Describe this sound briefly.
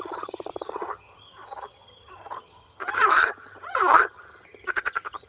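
Frogs croaking in a pond: a long run of loud calls, one after another and sometimes overlapping, each a quick rattle of pulses.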